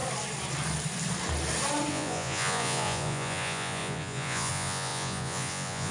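Silicone spatula stirring chickpeas and masala in water in an aluminium pot, a wet scraping and sloshing over a steady low hum.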